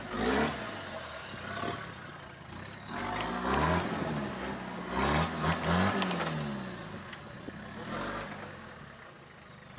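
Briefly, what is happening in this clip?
Toyota Land Cruiser LJ73's turbodiesel engine revving up and dropping back in repeated surges as the 4x4 crawls through a deep rut.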